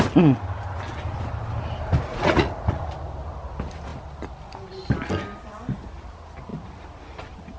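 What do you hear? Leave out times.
Scattered knocks and bumps.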